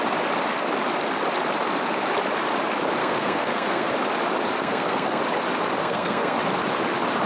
Bealtaine workshops with older people exploring the soundscape and landscape of the River Tolka as it flows through Griffith Park in Drumcondra, Dublin. Recordings were made through a series of walks along the river. The group reflected on these sounds through drawing and painting workshops in Drumcondra library beside the park